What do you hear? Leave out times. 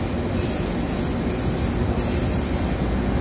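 Aerosol spray paint cans hissing steadily as paint is sprayed onto the surface of water in a tub, laying down a floating paint film for hydro-dipping.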